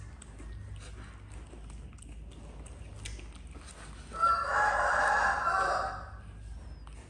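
A rooster crowing once, a loud call of under two seconds starting a little past the middle. Faint clicks and taps come through before it.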